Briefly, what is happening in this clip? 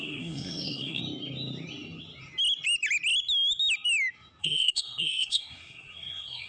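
Oriental magpie-robin singing loudly in four bursts of fast, sweeping whistled phrases, with softer twittering in between.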